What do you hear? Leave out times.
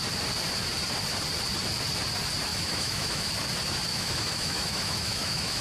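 Steady, high-pitched insect chorus over a soft hiss.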